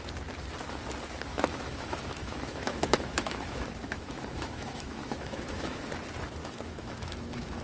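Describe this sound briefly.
Steady rain pattering on a poly tarp overhead, with a few sharp knocks from concrete blocks being set on the wall.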